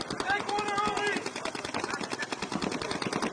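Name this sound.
paintball marker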